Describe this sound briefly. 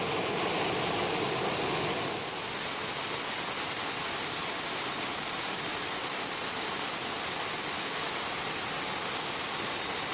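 Rolls-Royce Derwent centrifugal-flow turbojet running on a full-power test: a steady high whine over a loud continuous roar.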